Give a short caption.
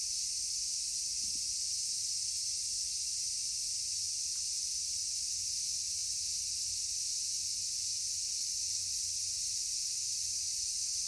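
A dense, steady chorus of insects buzzing and chirring at a high pitch, unchanging throughout.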